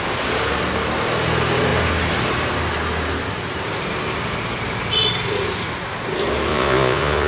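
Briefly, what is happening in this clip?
Street traffic: engines of motorbikes and cars running and passing, their hum swelling and fading several times.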